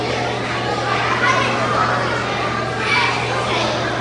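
Many children talking at once in a school cafeteria, a steady din of chatter echoing in a large room, over a steady low hum.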